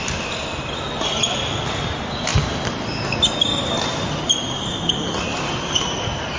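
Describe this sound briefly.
Badminton rally: sharp strikes of rackets on the shuttlecock at irregular intervals, with many short, high squeaks of court shoes on the wooden floor.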